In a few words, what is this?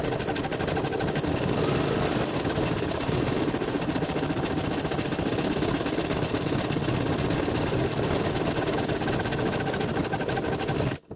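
embroidery machine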